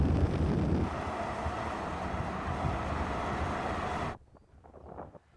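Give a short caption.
BMW 3 Series cars running hard at speed in a rolling drag race: steady engine, road and wind noise.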